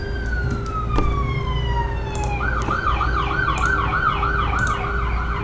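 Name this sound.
siren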